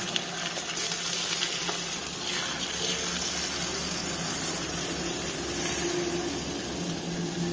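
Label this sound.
frying egg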